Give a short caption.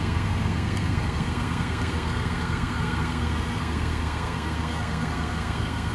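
Magni HTH 16.10 telehandler's diesel engine running steadily, its pitch shifting as the machine moves with a concrete block on its forks.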